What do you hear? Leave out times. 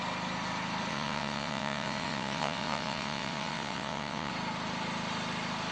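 Honda riding lawn tractor's engine running steadily as the tractor drives along.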